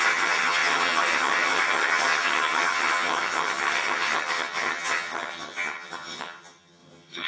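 A small audience applauding, the clapping dying away about six and a half seconds in.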